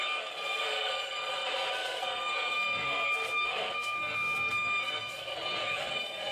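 Gigahertz Solutions HF35C RF meter's loudspeaker giving a dense, steady buzz with a high whine on top: its audio rendering of the pulsed microwave signals from a cell tower. The owner takes the near-continuous buzz for almost constant radiation from the tower.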